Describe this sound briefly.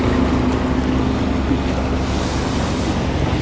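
Steady low engine hum, with brief swells of hiss a few times.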